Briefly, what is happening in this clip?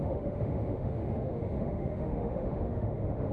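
Motorcycle under way, heard from a camera mounted on the bike: a steady, loud rumble of engine, wind and road noise.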